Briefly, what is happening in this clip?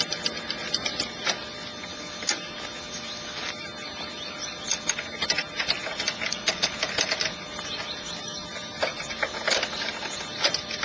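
Scattered clicks, clunks and rattles of a tray-top camper's metal lid, hinges and fold-out floor being worked by hand, with rustling of the canvas tent as it is pulled out, all sped up to double speed.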